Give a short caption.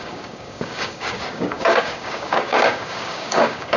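Rustling of baby clothes and bedding with soft handling taps as a pacifier is put into a baby's mouth. The rustles and taps come irregularly.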